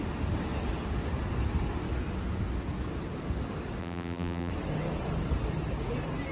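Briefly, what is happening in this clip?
Street traffic: motor vehicles drive past, one passing close.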